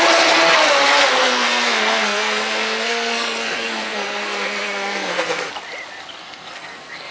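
Brushless electric motor of a radio-controlled catamaran speedboat whining over the hiss of water spray. Its pitch drops and it fades as the boat runs off, and it stops about five seconds in.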